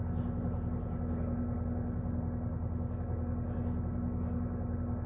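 Boat engine running steadily: a constant low drone with a steady hum and no change in speed.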